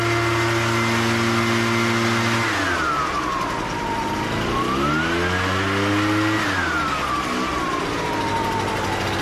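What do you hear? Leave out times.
EGO battery-powered leaf blower running, its motor whine climbing and dropping in pitch as the trigger is squeezed and eased off.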